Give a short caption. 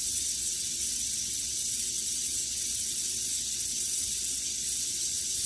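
Western diamondback rattlesnake rattling its tail: a steady, unbroken buzz with no change in level.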